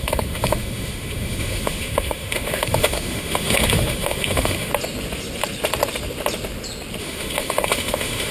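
Mountain bike rolling fast down a dirt forest trail: a steady low rumble of tyres on the ground, broken by irregular sharp clicks and rattles as the bike jolts over bumps and roots.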